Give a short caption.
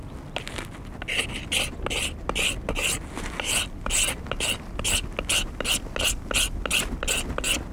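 Mora knife blade scraping the factory lacquer off the wooden handle of a Juco hatchet.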